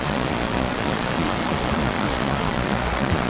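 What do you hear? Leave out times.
Rough ocean surf breaking and washing up the beach, a steady rushing noise.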